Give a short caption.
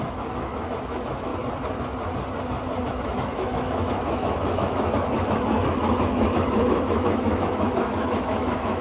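Stanko 7A420 vertical slotting machine running.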